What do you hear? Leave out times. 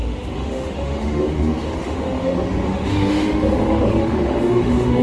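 ScotRail electric multiple unit pulling out of the platform, its traction motors whining up in pitch as it gathers speed, with the rumble of the wheels growing steadily louder.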